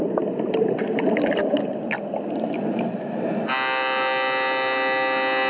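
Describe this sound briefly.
Seawater rushing and churning over a ship's open stern well deck, a dense loud wash of spray.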